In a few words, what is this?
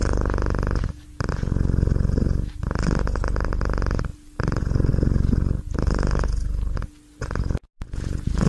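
cat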